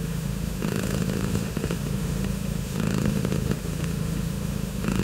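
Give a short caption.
Long-haired black-and-white domestic cat purring steadily while being petted.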